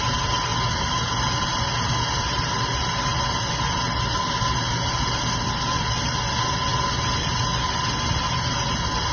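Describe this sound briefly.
Red metal electric fan running steadily: an even motor hum with the rush of moving air.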